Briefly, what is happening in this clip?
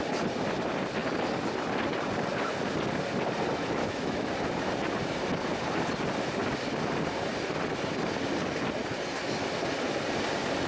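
Steam-hauled heritage passenger train rolling over jointed track and points, its wheels clicking on the rail joints, with flange squeal from the curves, heard from an open carriage window.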